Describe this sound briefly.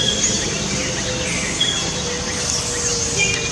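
Forest ambience: a steady high hiss of insects.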